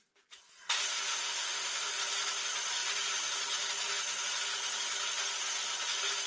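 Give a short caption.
Drill press running as a 7/8-inch Forstner bit bores into plywood.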